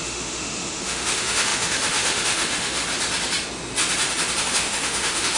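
Flat paintbrush scrubbing acrylic paint onto a stretched canvas in fast back-and-forth strokes, a scratchy rubbing. It comes in two stretches, with a short break a little after the middle.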